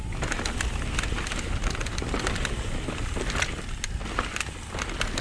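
Mountain bike riding fast over rough dirt singletrack: heavy wind rumble on the microphone, with tyre noise and frequent sharp clicks and rattles from the bike jolting over roots and rocks.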